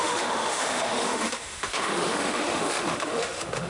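Skateboard wheels rolling over a concrete walkway, with clacks and knocks of the board. The rolling drops out briefly about one and a half seconds in, then comes back with a clack.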